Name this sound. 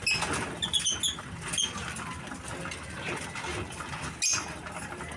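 lovebird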